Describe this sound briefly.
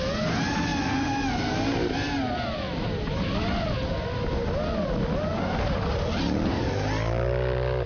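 Motors revving hard, their whine swinging quickly up and down in pitch.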